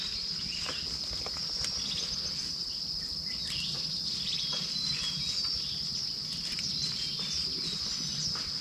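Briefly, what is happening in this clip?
A steady, high-pitched insect chorus, with scattered rustles and snaps of lettuce leaves being picked by hand.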